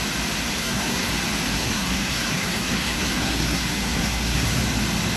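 Steady rushing background noise with a low hum underneath, even in level throughout.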